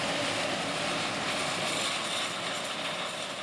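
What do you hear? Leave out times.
John Deere 9600 combine and John Deere 4640 tractor running side by side while corn pours from the combine's unloading auger into the grain cart: a dense, steady machine noise.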